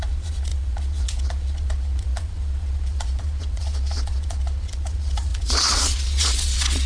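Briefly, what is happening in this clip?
Stylus tapping and scratching lightly on a tablet screen during handwriting: a scatter of faint, irregular clicks over a steady low electrical hum.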